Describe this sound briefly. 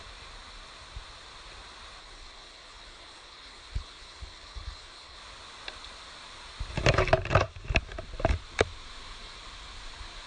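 Rocky jungle stream rushing over stones in a steady hiss of water.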